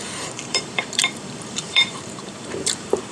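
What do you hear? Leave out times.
A person chewing and biting food close to the microphone, eating fried fish and long-bean salad with the fingers.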